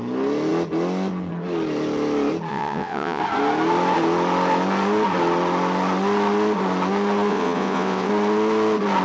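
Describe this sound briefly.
Nissan Silvia S14's SR20 four-cylinder engine heard from inside the cabin, revving hard with the revs climbing and falling over and over through a drift, with tyres skidding.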